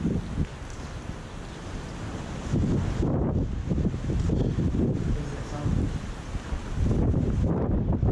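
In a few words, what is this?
wind noise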